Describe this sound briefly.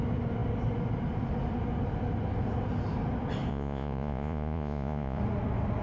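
Elizabeth line Class 345 train running through a tunnel, heard from inside the carriage.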